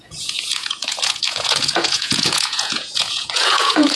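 The plastic foil wrapper of a trading-card pack crinkling in a dense run of rapid crackles as it is handled and opened, starting shortly after the beginning.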